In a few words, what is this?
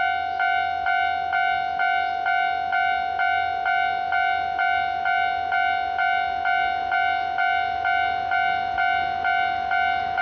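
crossing bell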